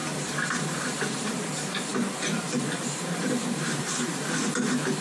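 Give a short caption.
Screwdriver turning the screw out of a shower valve's metal trim plate: faint, scattered small metal clicks and ticks.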